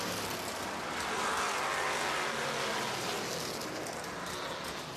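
Dirt-track race cars' engines running as the cars circle the oval, swelling loudest as one goes by about one and a half seconds in.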